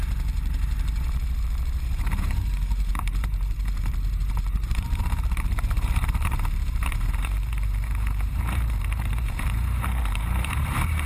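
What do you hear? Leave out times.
ATV engine running at low speed as it crawls over a rough trail, with frequent short knocks and rattles from the vehicle jolting over bumps.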